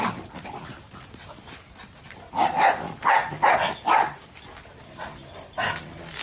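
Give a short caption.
Dogs barking in bursts.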